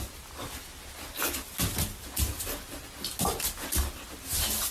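Corgi puppy moving about on a tile floor: scattered light taps and knocks, then a short whimper falling in pitch near the end.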